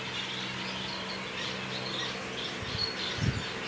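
Chorus of small aviary birds chirping steadily, over a steady low hum, with a couple of soft low bumps near the end.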